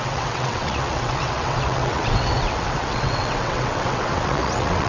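Outdoor orchard ambience: a steady hiss of wind through the apple tree's leaves, with several faint, short bird chirps and a low steady hum underneath.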